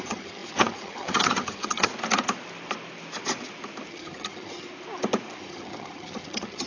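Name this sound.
brake drum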